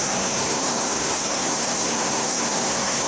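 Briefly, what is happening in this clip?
Steady rush of water pouring over a small erosion-control dam and through the rocky stream below it.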